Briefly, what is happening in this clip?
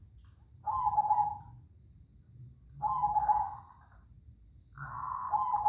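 Zebra doves (perkutut) cooing back and forth.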